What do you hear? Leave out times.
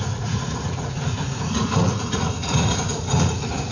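Tap water running into a sink while dishes are washed: a steady hiss of water with scattered clinks and knocks of crockery.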